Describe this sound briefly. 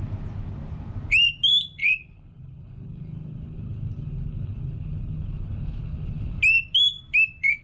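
Orange-headed thrush (anis merah) singing.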